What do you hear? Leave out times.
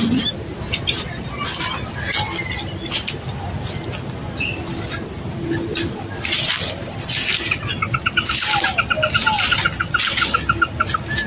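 Steady high-pitched drone of insects.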